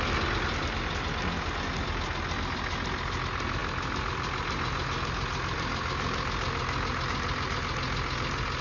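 A large diesel bus engine idling steadily while the bus stands at the roadside.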